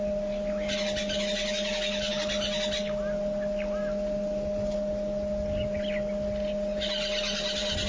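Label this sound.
bird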